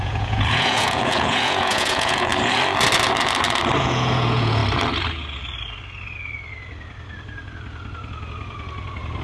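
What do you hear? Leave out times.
V8 car engines being revved and accelerated hard through a loud custom exhaust.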